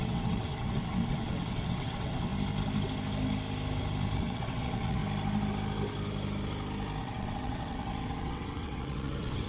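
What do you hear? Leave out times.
1957 Johnson 7.5 hp two-stroke twin outboard running steadily at idle in a test tank.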